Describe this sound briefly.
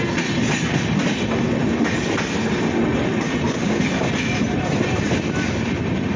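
Passenger train running at speed: a steady rumble of the coaches with the wheels clicking over the rail joints.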